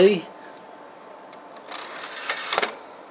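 Pioneer BDR-207DBK internal Blu-ray drive taking in a disc: about two seconds in, a short mechanical whirr of the loading mechanism, lasting over a second, with two quick clicks in the middle.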